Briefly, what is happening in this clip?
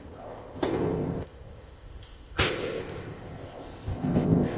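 Several dull thuds echoing in a large indoor hall.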